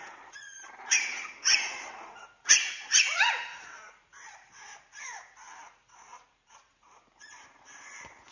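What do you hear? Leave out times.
Two-week-old French bulldog puppies whimpering and squeaking: many short, high-pitched squeals that slide up and down in pitch, with a few louder yelps among them.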